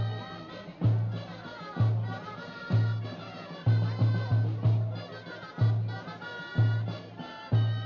SBG, Plaça - Festa Major, Grallers y Gigantes
Dia de Festa Major en Sant Bartomeu. Los grallers acompañan a los gigantes desde la parroquia municipal hasta la Plaça del Casal.
St Bartomeu del Grau, Spain, 24 August